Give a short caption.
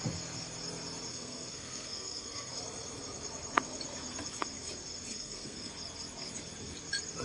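Night insects chirring steadily in a high, finely pulsing band, with a few sharp clicks and knocks scattered through.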